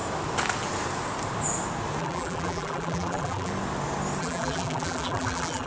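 Outdoor ambience: a steady background hiss, a sharp click a little under half a second in, and a single short, high bird chirp about one and a half seconds in.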